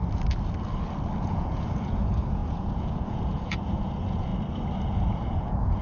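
Steady wind rumble on the microphone over open water from a small fishing boat, with one sharp click about three and a half seconds in.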